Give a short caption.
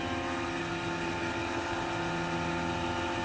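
A 5-axis CNC machine milling a car crankshaft: the spindle runs with a steady hum of several tones over the hiss of coolant spray.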